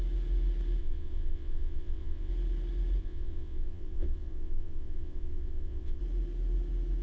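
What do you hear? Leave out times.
Steady low rumble and hum of a DB Class 612 diesel multiple unit, heard from inside the passenger cabin.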